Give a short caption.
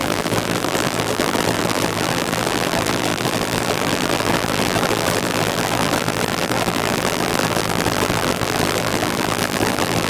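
BW-07 hot tub running its jets, with fountain jets arcing into the pool: a steady rush of churning, splashing water. A faint steady hum lies underneath.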